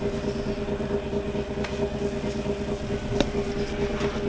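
Steady machine hum at a few fixed pitches, as from a running kitchen appliance, with a couple of faint clicks.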